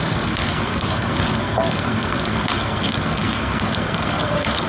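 Cucumber pieces being stirred through thick sauce in a steel pan with a silicone spatula: soft, wet squishing with a few faint clicks.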